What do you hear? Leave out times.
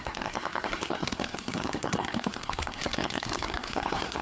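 Many paintball markers firing at once: fast, overlapping streams of sharp pops from several compressed-air guns during a point.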